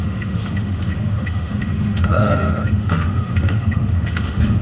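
Low, steady rumble of a car's engine and tyres heard from inside the cabin while driving, with a faint high ticking about five times a second. A short, louder sound comes about halfway through.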